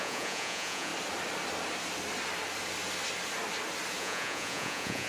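Tap water running steadily into a stainless steel wash tub: an even, unbroken rush.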